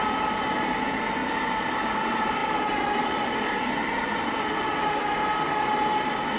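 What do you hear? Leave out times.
Electric carpet-cleaning machine running as it is pushed over carpet: a steady motor whine that dips slightly in pitch now and then.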